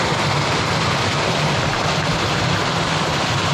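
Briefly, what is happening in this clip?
Small mountain stream running over rocks: a steady, even rush of water.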